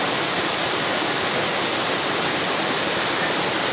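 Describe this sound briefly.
Waterfall sliding down a rock face into a pool: a steady, loud rushing of water.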